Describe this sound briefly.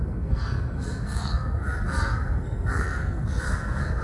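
A flock of crows cawing over and over, many short harsh calls overlapping, over a low steady rumble.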